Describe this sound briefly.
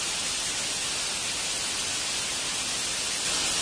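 Steady, even hiss across the whole range, stronger in the upper range.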